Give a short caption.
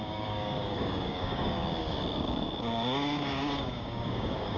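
KTM 150 SX two-stroke single-cylinder dirt bike engine under way, revving up and falling back over and over as the throttle is worked.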